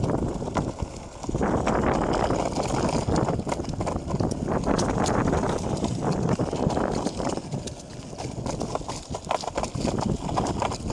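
Longboard wheels rolling over asphalt: a steady rough rumble broken by frequent small clicks and knocks, dipping briefly twice.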